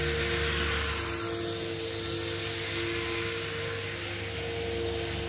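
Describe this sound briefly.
Align T-Rex 500 electric RC helicopter flying, its motor and rotors giving a steady whine with a low rotor hum.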